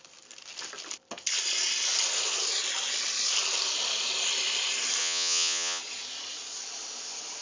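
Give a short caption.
Clicks and clatter as range-hood fan parts are handled, with a plastic bag rustling and two sharper knocks.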